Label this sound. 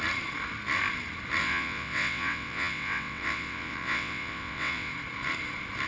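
motorcycle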